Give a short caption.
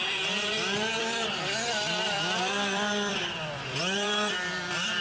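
Small two-stroke gas engines of several 1/5-scale RC trucks racing. The engines rev up and down constantly as the throttles open and close through corners and jumps, with several engines overlapping at different pitches.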